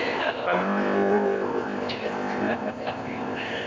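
People's voices and laughter over steady wind and motor noise on an open tour boat. A steady low hum sets in under a second in.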